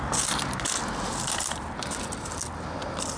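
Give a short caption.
Dry dead bean stems crackling and snapping as they are pulled off a frame of hazel bean poles: irregular crackles with a handful of sharper snaps.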